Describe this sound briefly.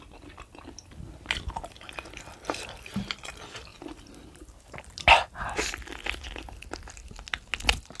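A person chewing and biting into boiled beef foot with rice eaten by hand.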